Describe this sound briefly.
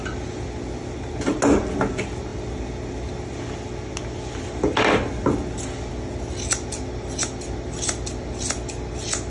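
Grooming shears snipping the hair on a Shih Tzu's face: a few scattered snips.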